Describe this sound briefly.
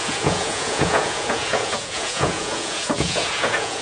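Compressed air hissing from a blow gun, blowing out an excavator's air filter, a steady rush with irregular short surges and brief breaks.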